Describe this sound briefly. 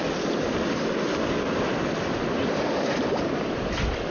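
Steady rush of a fast, high-running river, mixed with wind on the microphone. A few faint clicks come late on.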